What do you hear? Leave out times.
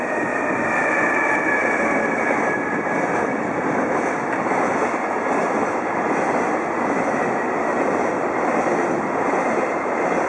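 JR Freight EF66 electric locomotive and container wagons passing through at speed, with rail-joint clickety-clack repeating steadily.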